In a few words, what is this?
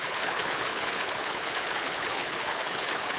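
rain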